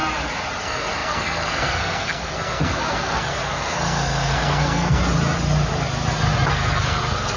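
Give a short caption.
Homemade thermal fogging machine running with a steady, noisy rush while it pumps out insecticide fog.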